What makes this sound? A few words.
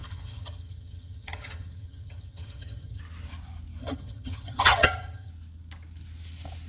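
sponge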